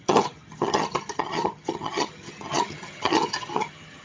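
Metal spoon scraping and clinking against a ceramic bowl in quick, irregular strokes while stirring sugar into curd to dissolve it; the strokes stop shortly before the end.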